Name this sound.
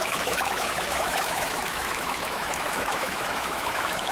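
running water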